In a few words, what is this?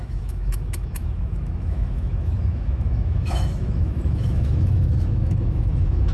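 rooster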